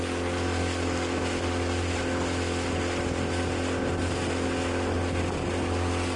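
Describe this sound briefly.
Speedboat engine running at a steady pitch, a low drone with an even hum above it, over a continuous rush of wind and water.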